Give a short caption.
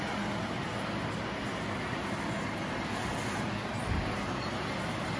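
Radio-controlled model construction vehicle running, a steady mechanical hum over a noisy bed.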